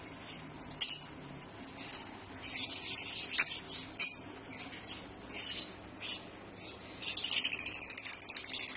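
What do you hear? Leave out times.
A colony of lovebirds calling.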